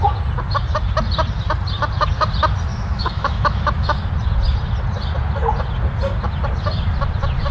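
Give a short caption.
Chickens clucking with small birds chirping throughout, over a steady low rumble.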